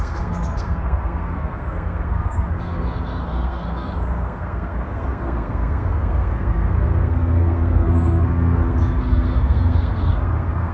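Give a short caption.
Outdoor city ambience.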